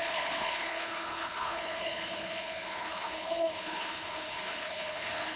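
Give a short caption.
Robot-held high-speed router spindle cutting plastic: a steady whine made of several tones, whose pitch dips and wavers as the bit loads in the cut.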